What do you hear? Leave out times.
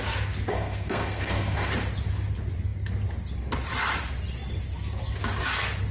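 Elephant feeding: its trunk pulls and crunches cut grass and banana stalks in short rustling bursts, about six of them, over a steady low hum.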